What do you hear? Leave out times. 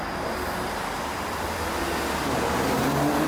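Mercedes-AMG C43's 3.0-litre twin-turbo V6 exhaust under hard acceleration in a road tunnel, echoing off the walls.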